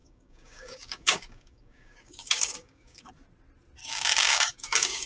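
Plastic takeout packaging crinkling and rustling as a wrapped side-dish container is handled and its film peeled off, in a few short bursts, the longest about three and a half seconds in.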